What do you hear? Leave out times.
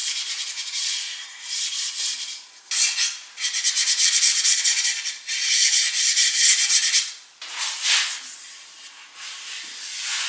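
Stiff paintbrush bristles scratching back and forth over bare wooden chair rails as shellac is brushed on, in quick rasping strokes.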